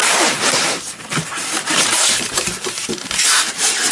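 Cardboard box and polystyrene foam packing being handled and slid against each other, scraping and rustling with sharp knocks, loudest about two seconds in.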